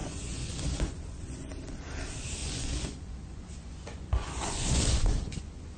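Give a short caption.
A plastic comb and fingertips scratching and rustling through long straight hair at the scalp, in a few separate swishes.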